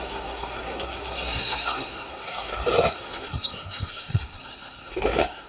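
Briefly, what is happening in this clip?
Farm tractor engine running, with a few short knocks.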